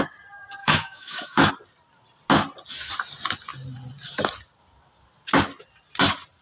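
Sharp chopping strikes of a hand blade into wood and brush, six in all, three in the first half and three near the end, with a rustle of vegetation between them.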